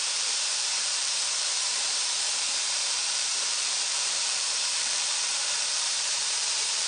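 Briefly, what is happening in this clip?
Pakistan Railways HG/S steam locomotive letting off steam: a loud, steady hiss that holds unbroken throughout.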